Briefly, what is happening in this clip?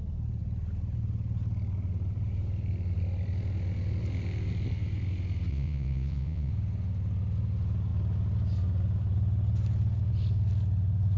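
Dodge Polara RT's six-cylinder engine idling steadily.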